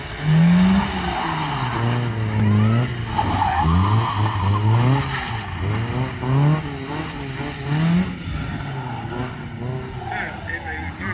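Competition car's engine revved hard and dropping back again and again as it is flung through tight autotest manoeuvres, with tyres squealing and skidding.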